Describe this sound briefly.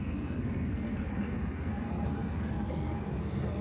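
Steady, loud jet-turbine noise on an airport ramp.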